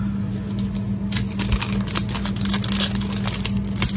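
Foil trading-card pack wrapper being crinkled and torn open by hand, a dense crackle that starts about one and a half seconds in.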